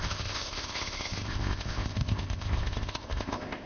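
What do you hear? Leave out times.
Briggs & Stratton V-twin engine in a golf cart running loud and rough, having just caught after sitting unused for six months.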